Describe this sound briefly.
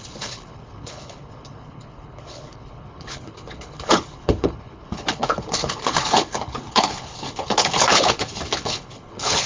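Crinkling and tearing of plastic wrapping, with sharp clicks of cardboard and trading cards being handled, as a box of 2021 Bowman's Best baseball cards is unwrapped and opened.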